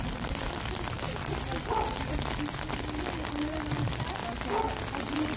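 Rain falling, a steady hiss with many small ticks of drops close by, and faint voices in the background.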